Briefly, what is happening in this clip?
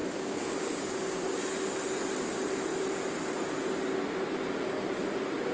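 Subway train standing at the platform with its doors open: a steady hum with one constant tone over an even rush of equipment and ventilation noise.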